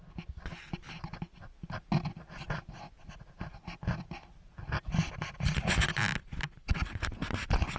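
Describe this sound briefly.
Handheld action camera being handled close to its microphone.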